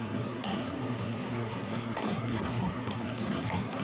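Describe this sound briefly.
Wooden spatula knocking and scraping against a nonstick frying pan as chicken wings are tossed in a thick sauce: irregular clicks and taps throughout, over a steady low hum.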